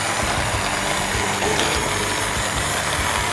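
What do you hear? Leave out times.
Electric hand blender running steadily down in a large pot of thick, hot harees, breaking down the soaked wheat grains and meat into a smooth porridge.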